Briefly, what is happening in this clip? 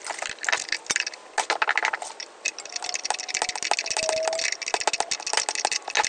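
Scattered light clicks and clinks of a hex key and a wrench working bolts against the metal housing as a feed motor is bolted onto its gearbox.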